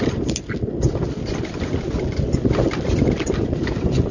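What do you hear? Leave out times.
Wind buffeting the phone's microphone, a steady low rumble that swells and dips, with scattered small clicks and rubs from the phone being handled.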